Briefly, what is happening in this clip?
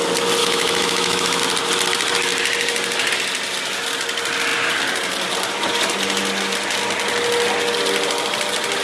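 Vacuum cleaner running over carpet, its motor giving a steady whine over the rush of suction.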